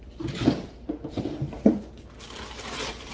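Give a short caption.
Clear plastic bag crinkling and rustling as it is pulled off and unwrapped from a metal object.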